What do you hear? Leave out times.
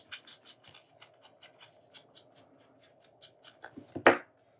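Hands handling paper craft pieces on a tabletop.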